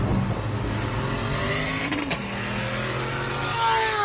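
Supercharged Kawasaki Ninja H2 inline-four motorcycle going past at high speed; its engine note falls in pitch as it goes by near the end. It is heard from inside a car, over the car's own steady engine and road drone.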